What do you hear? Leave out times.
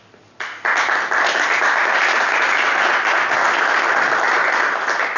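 Audience applauding.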